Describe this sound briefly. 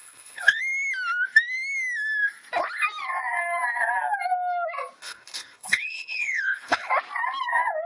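Small dog howling: five long howls with short pauses between, each starting on a high note and sliding down with a wavering pitch.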